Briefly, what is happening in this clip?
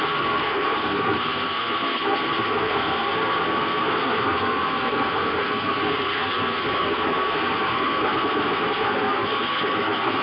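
Race car engine running hard, heard from inside the cabin, with a steady, dense drone that barely changes in pitch.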